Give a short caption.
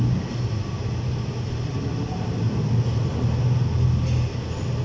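Steady low mechanical rumble, like an engine running.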